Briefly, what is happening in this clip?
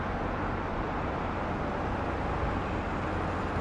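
City street traffic dominated by buses. A bus engine runs with a steady drone.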